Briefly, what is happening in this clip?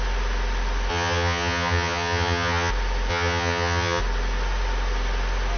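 Freshly built, turbocharged Honda D16Y8 four-cylinder engine idling steadily, with no change in speed.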